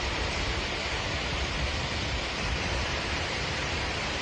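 Steady rushing noise of a typhoon downpour and wind over floodwater, with a low, uneven rumble underneath.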